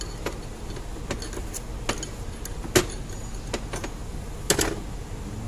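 Scattered sharp metallic clicks and taps, about seven of them, as a screwdriver works at the hub of a steel gear, fitting parts into it; a double click about four and a half seconds in rings briefly.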